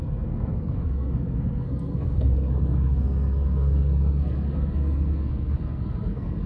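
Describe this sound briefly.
Steady low rumble of a car driving at highway speed, heard from inside the cabin.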